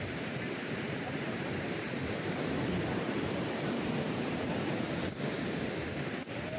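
Swollen, fast-flowing floodwater of a mountain river rushing over boulders in a steady, even wash of water noise, with two brief breaks near the end.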